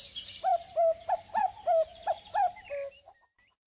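A bird calling a run of about eight short, even notes, about three a second, that stops a little past three seconds in.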